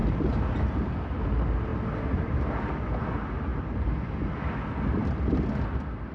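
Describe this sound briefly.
Car engine and road noise heard from inside a moving car in city traffic: a steady rumble with a few brief louder moments.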